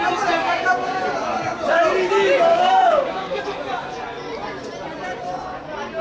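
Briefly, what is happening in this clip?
Many indistinct voices chattering and calling out across a football pitch.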